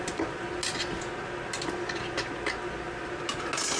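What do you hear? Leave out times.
Scattered light clicks and knocks of a canning tool against glass canning jars while filling them.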